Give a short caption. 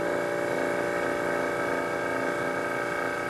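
Vacuum pump running with a steady, loud, many-toned hum as it evacuates an air-conditioning coil for a vacuum decay leak test.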